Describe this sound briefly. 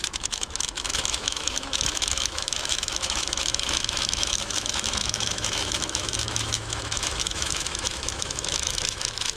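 Steady street noise heard while riding a Segway Ninebot ES4 electric scooter: tyres rolling over the road and surrounding car traffic, with a constant deep rumble.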